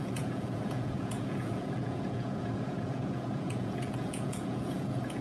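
1989 Mr. Coffee Jr. JR4 drip coffee maker brewing: a steady low rumble with scattered light clicks and ticks as coffee drips into the glass carafe.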